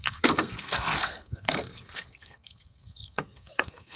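Water dripping and splashing irregularly from a knife-punctured plastic water jug.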